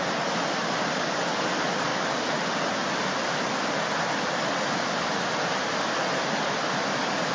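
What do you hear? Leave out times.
River rapids: fast, high water pouring over and between boulders, a steady rushing noise that never breaks or changes.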